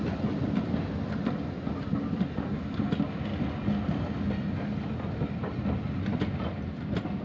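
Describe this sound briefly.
Green railway passenger coaches rolling past close by: a steady rumble of wheels on the track with sharp clicks as the bogies cross the rail joints.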